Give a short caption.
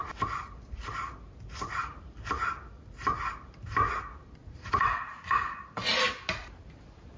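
Chef's knife slicing and dicing raw radishes on a wooden cutting board.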